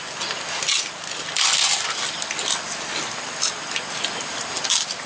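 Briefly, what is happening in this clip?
Irregular crisp crunching and crackling as people eat food by hand off a banana leaf.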